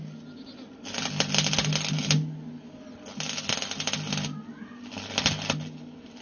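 Electric arc welding with a stick welder from a small portable inverter: three short bursts of sputtering arc crackle, each about a second long, with pauses in between as the arc is struck and broken.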